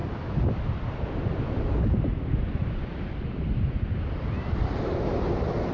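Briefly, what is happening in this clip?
Surf breaking and washing over shoreline rocks, with gusty wind buffeting the microphone.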